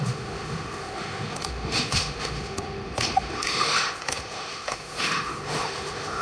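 Scattered sharp clicks and knocks, the loudest two about two and three seconds in, over a faint steady hum: handling noise from a camera or phone being set in place for a shot.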